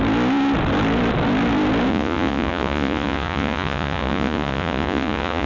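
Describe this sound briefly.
Motocross motorcycle engine heard onboard, very loud, its revs climbing and dropping again and again as the rider accelerates, shifts and backs off through the track's turns.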